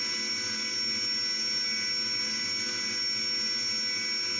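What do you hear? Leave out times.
Five-axis CNC machining centre milling a metal block with an end mill: a steady high-pitched spindle whine made of several constant tones over an even cutting hiss, unchanging in pitch and level.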